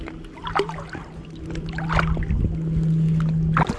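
Water splashing and trickling close by, over a steady low hum that cuts off shortly before the end.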